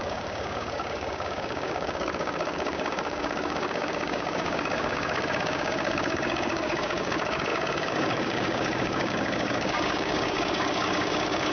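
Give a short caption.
Diesel engine of a restored UTB 445 DT tractor running steadily.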